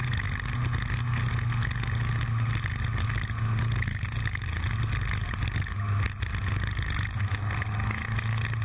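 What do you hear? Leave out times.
Yamaha FJR sport-touring motorcycle's inline-four running steadily at road speed, a loud low drone with rushing noise over it, picked up by a camera on the front fairing. A clicking from the loosely mounted camera rides along with it.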